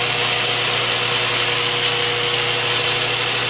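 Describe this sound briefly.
Angle grinder running steadily at full speed with its disc spinning free, not cutting: a loud, even whine and hiss.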